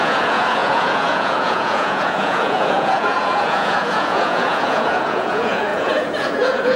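Studio audience laughing, breaking out suddenly and holding loud and steady for several seconds.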